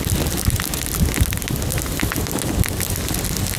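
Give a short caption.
Wood fire crackling with frequent sharp pops, mixed with the dull knocks of a wooden pestle pounding chillies and garlic in a coconut-shell bowl.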